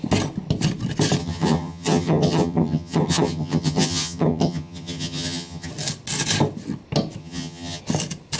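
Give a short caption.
Raw sweet potato being slid back and forth over the steel blade of a mandoline slicer.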